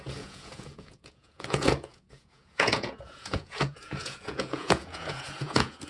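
Cardboard shipping box being handled and opened: irregular scraping, tapping and tearing noises in short bursts.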